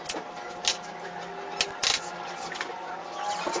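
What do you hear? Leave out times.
Scattered light clicks and taps of hands working the metal T-handle clamps of a screen-printing mesh stretcher and the mesh on its aluminum frame.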